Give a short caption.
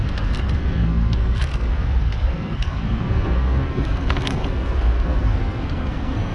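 Street noise heard from a camera strapped to a moving bicycle: a steady low rumble from riding, with car traffic in the background and a scatter of short clicks and light rattles.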